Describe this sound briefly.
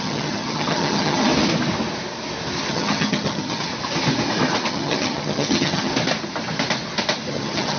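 The 16316 Kochuveli–Mysuru Express passes close by on the adjacent track, heard from the open doorway of another moving train.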